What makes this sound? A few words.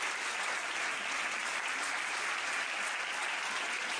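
applause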